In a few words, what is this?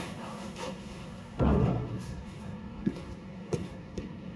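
engine block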